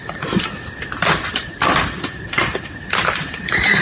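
Footsteps on a gritty concrete floor: about five irregular steps at walking pace.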